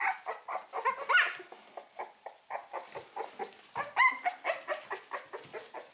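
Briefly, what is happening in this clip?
Eleven-day-old Hovawart puppies squeaking and whimpering in short high calls as the litter jostles to nurse from their mother.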